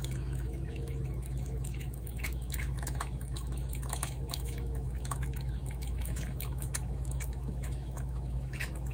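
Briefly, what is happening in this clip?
A cat chewing wet canned food off a plate, a run of soft, irregular wet clicks and smacks.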